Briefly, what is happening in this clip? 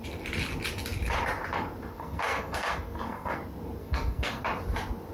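Toy vehicles being handled and set into a plastic toy dump truck's bed, clattering against each other and the truck. A string of irregular light knocks and scrapes.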